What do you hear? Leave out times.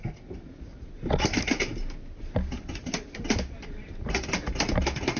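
Paintball markers firing in rapid strings of sharp cracks.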